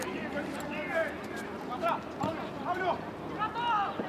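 Scattered short, indistinct shouts and calls from people on and around a football pitch during play, over steady open-air background noise.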